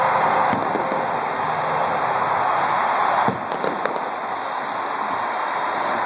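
A huge stadium crowd cheering in a dense, steady roar, with a few sharp pops a little over halfway through.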